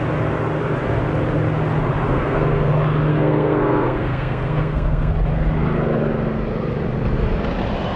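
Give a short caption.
P-51 Mustang's piston engine running on a low approach with a steady drone.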